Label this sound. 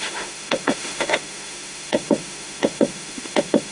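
car switch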